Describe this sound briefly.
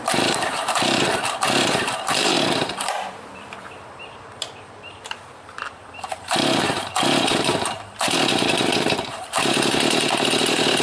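Stihl MS260 two-stroke chainsaw, just fitted with a new cylinder and piston, being started for the first time after the rebuild: a few short bursts as it is tried.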